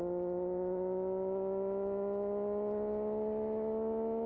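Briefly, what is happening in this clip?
Yamaha MT-09 SP's 890 cc inline-three engine pulling under riding load, its pitch climbing steadily as the bike gathers speed.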